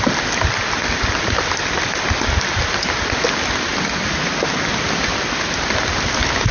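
Steady rain falling, a soft even hiss with scattered individual drops ticking close by. A brief low rumble comes near the end.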